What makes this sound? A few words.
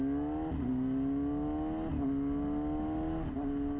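motorcycle exhaust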